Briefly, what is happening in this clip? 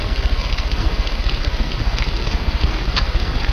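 Steady hiss and low rumble from a trail camera's built-in microphone, with a few faint ticks.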